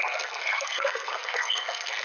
Podmelec, Most na Soči, Slovenia - Simple Valley Stream Water Sounds and Bird Singing
Field recording in the valley of pure stream water sounds and bird singing.